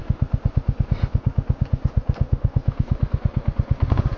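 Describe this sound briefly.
Motorcycle engine running at low revs.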